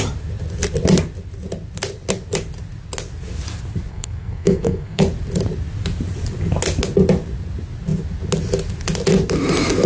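Irregular light metallic clicks and ticks of a lock pick and tension wrench working the pins and core of a pin-tumbler lock, a few clicks a second with short pauses between clusters.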